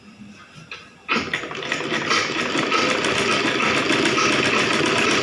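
Sewing machine stitching a seam in a child's frock: after a quiet start with a few faint clicks, the machine starts about one and a half seconds in and runs at a steady, fast stitch rate, then stops abruptly near the end.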